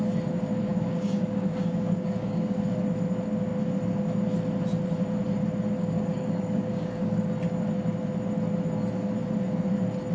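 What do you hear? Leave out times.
Boeing Jetfoil 929-115's gas turbines and waterjet propulsion heard inside the passenger cabin: a steady, even drone with a deep rumble and a constant mid-pitched hum over it.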